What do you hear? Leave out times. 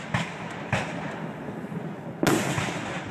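Aerial firework shells bursting: about five sharp bangs at uneven intervals.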